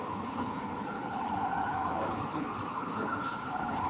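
Fire truck sirens wailing in slow rising and falling sweeps, two of them overlapping out of step, over a low rumble of engines and traffic from the street.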